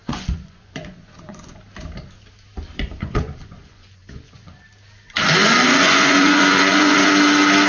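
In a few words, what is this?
blender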